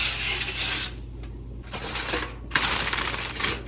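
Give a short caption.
Sheet of aluminum foil crinkling and rustling as it is handled and pressed over a foil pie pan.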